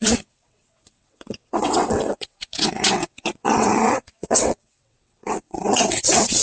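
Two puppies play-fighting and growling at each other in short, broken bursts, with a pause of about a second soon after the start.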